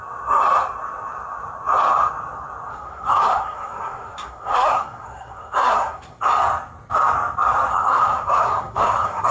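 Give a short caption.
Model steam locomotive's DCC sound decoder, heard through the loco's speaker, playing steam sounds.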